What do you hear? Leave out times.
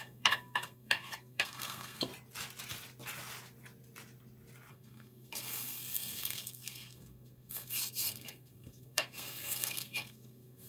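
Kitchen knife cutting boiled eggs into strips.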